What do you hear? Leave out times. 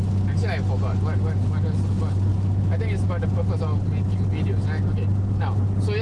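Steady low drone of a car's engine and road noise inside the cabin while driving in rain, loud enough to bury a voice.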